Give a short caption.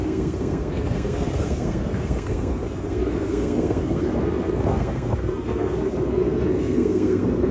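Motorboat engine running steadily under way, with wind buffeting the microphone.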